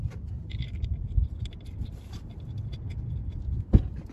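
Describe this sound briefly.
Small metallic clicks and light rattles of screws and a hand tool as the primary derby cover screws on a Harley-Davidson are started and run in.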